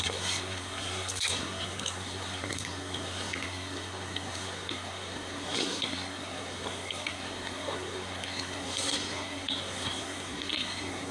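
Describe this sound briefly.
Close-up chewing of raw honeycomb: sticky, wet mouth sounds with many short clicks and smacks scattered throughout.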